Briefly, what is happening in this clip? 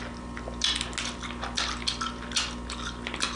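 Close-up eating sounds of king crab legs: shell cracking and crackling as the meat is pulled out, mixed with chewing, heard as an irregular string of sharp clicks and crackles.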